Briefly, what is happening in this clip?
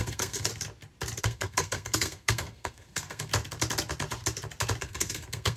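Fast typing on a computer keyboard.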